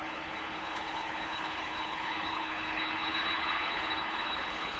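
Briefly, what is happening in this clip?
Boeing 767-300ER's two jet engines running at taxi power as the airliner taxis.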